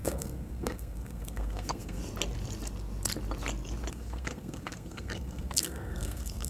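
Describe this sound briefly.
Biting and chewing of sauce-glazed chicken wings, with frequent irregular crunches and sharp crackles.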